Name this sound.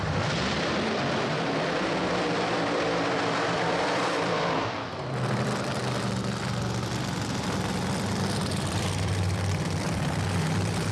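race car engine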